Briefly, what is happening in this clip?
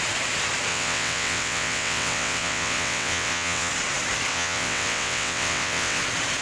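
Small waterfall pouring into a rock pool: a steady, loud rush of falling water.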